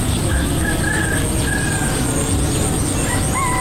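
Birds calling in the background: a few short whistled notes, about half a second in and again near the end, over a steady low rumble.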